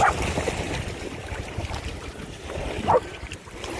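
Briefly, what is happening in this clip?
Dogs wading and splashing in shallow seawater.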